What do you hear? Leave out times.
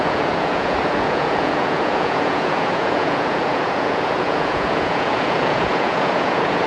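Steady outdoor background rush, even and without distinct events.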